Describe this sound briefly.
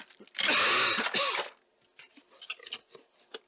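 A figure's thick plastic packaging being handled and opened: scattered crackling and rustling.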